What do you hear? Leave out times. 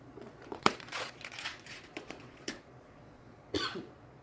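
Craft supplies being handled: a roll of plastic rhinestone mesh ribbon and a plastic organizer box rustling and crinkling, with scattered sharp clicks and taps.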